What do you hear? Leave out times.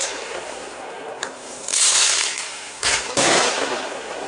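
Aerial fireworks bursting overhead.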